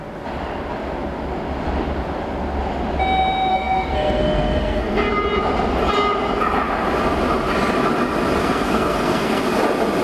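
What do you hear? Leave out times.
Baltimore Metro Subway train of Budd Universal Transit Vehicle cars arriving at an underground platform.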